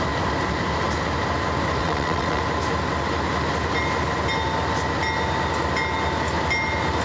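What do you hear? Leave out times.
GE C44-9W diesel locomotive, its 16-cylinder 7FDL engine running and loading up as the train starts to move off.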